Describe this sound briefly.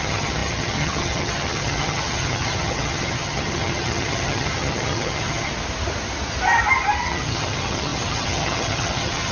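Strong wind rushing through coconut palms and bamboo, with wind rumbling on the microphone.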